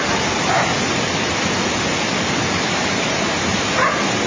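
Steady rushing of fast-flowing muddy floodwater. A dog barks a few times, twice near the start and twice near the end.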